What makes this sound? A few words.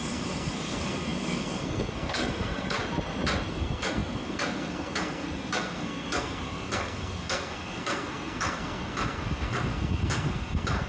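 tower crane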